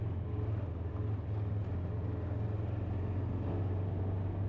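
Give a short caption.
Motor vehicle running steadily, a low, even drone of engine and road noise with no letup.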